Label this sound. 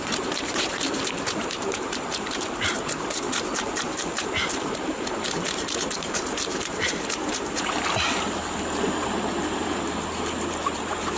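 fish cleaning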